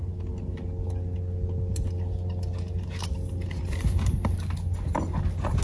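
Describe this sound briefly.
Light metallic clinks and jangles of saddle tack, the cinch buckle and rings of a western saddle being handled as the saddle is cinched on a horse, over a steady low hum.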